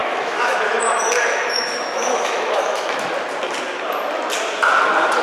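Players' voices in an echoing sports hall, with several short, high squeaks of indoor shoes on the wooden court and scattered knocks.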